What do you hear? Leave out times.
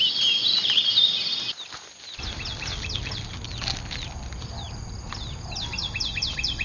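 Forest insects droning steadily, with birds chirping over them.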